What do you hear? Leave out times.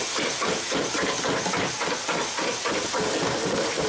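Electric stick (immersion) blender mashing potatoes in a pot. The motor hums steadily with rapid, uneven knocking and churning as the blade works through the thick mash.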